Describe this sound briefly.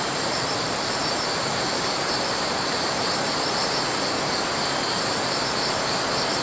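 Insects chirping in steady pulsing trills over an even background hiss.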